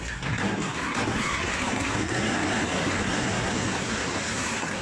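Many carretilles, handheld Catalan spark-spraying fireworks, firing at once: a loud, steady, dense hiss with fine crackling, without pause.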